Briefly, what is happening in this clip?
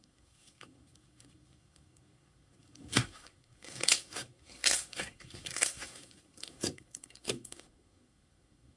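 Clear glitter slime with small beads mixed in being stretched, squeezed and pressed by hand: irregular runs of sticky crackles and small pops.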